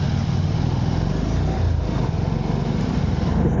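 Motorcycle engine running steadily as the bike rides off, heard close up from a camera mounted on the bike, with some rush of air.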